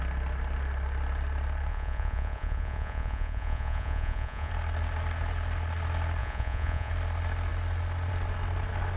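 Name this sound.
kart engine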